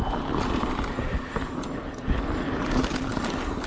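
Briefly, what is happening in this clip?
Mountain bike rolling fast over a leaf-covered dirt trail, with the tyres rumbling and the bike rattling and knocking over bumps.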